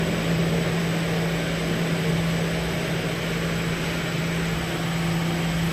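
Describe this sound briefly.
Steady low electrical hum over an even background hiss: room tone.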